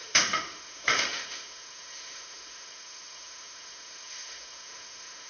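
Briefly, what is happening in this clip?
Dishes, pots and cutlery clinking and clattering as they are handled in a kitchen sink.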